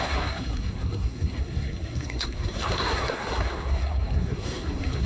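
Wind buffeting the microphone with small sea waves lapping at a rocky shore. A single sharp click about two seconds in.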